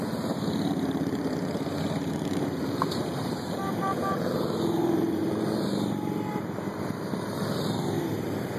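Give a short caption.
A long procession of cruiser and touring motorcycles riding past one pair after another, a steady engine din that swells and fades as each group goes by.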